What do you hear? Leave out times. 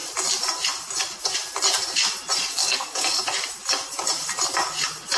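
A spoon stirring and scraping dry kodo millet (varagu) grains around a kadai as they are dry-roasted without oil: an irregular run of rustling scrapes with light clinks of the spoon against the pan.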